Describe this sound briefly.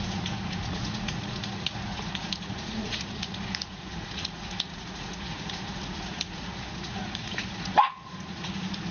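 Steady rain falling on wet pavement and puddles, a dense hiss with many separate drops ticking.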